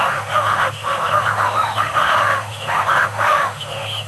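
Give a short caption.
A large flock of wild geese calling continuously, many short honking calls overlapping into one chorus, over a steady low hum.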